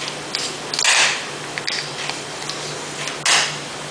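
Cleaning rod worked through a detached Tanfoglio pistol barrel, the rod knocking sharply against the metal: a loud clack about a second in and another near three and a half seconds, with lighter clicks between.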